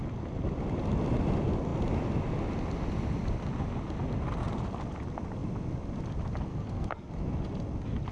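Wind rushing over a helmet-mounted camera's microphone as a downhill mountain bike rolls fast over gravel, tyres crunching, with a few sharp knocks and clicks from the bike in the second half.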